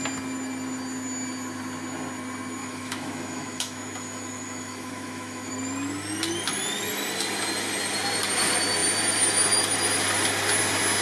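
Vacuum cleaner running with its nozzle rubbed along a cat's fur; the motor whine climbs in pitch and gets louder about five and a half seconds in, then holds at the higher pitch.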